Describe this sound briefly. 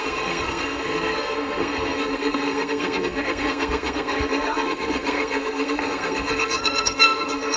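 A steady, sustained drone of several held tones, the sound-design bed of the soundtrack.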